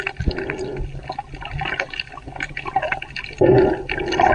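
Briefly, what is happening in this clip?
Muffled water sloshing and gurgling picked up by a DJI Osmo Action camera's microphone held underwater.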